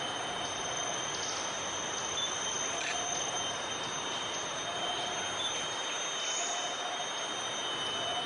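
Forest ambience: a steady insect chorus holding several high-pitched tones over a hiss. A short mid-pitched call repeats about every second and a half.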